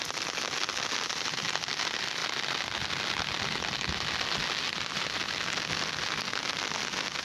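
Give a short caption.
Rain falling steadily.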